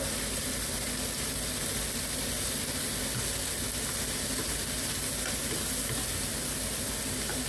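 Thin slices of hanwoo beef sirloin sizzling in a frying pan, a steady frying hiss, with a few clicks of metal utensils against the pan as the slices are turned.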